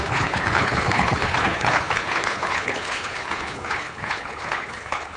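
Studio audience applauding, a dense patter of hand claps that slowly dies down.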